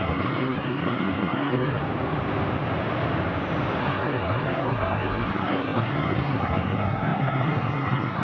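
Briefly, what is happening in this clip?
Boeing 727-200 tri-jet on its takeoff roll, its Pratt & Whitney JT8D turbofans running at takeoff power through the run-up and lift-off. The sound is loud and steady throughout.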